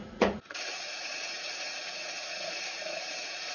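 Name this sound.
hiss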